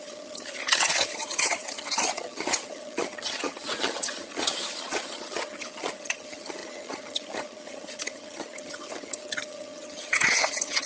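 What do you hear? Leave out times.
Close-miked eating: chewing and mouth clicks.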